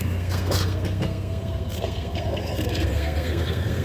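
Hi-rail pickup truck running past on the railway track, a steady low engine and wheel hum, with a single sharp click about half a second in. The sound cuts off abruptly at the end.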